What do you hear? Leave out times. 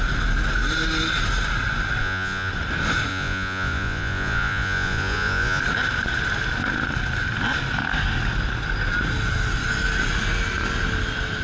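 Dirt bike and other vehicle engines in a slow procession, revving up and down over a steady low rumble.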